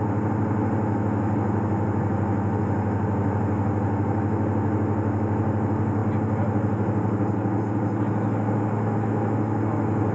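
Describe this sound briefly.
Twin engines and propellers of a Diamond DA42 droning steadily, heard from inside the cabin, with an even pitch and level throughout.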